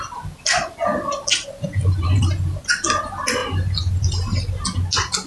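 Close-miked eating sounds of people eating by hand: chewing, lip smacks and fingers being sucked clean, a steady run of short wet clicks.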